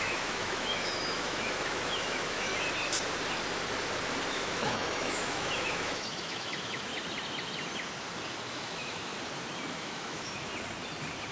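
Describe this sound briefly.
Outdoor ambience.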